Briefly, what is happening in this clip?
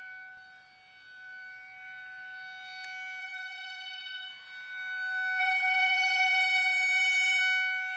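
Federal Signal 2001-SRN DC-powered electromechanical warning siren sounding a loud, high-pitched steady tone during a siren test.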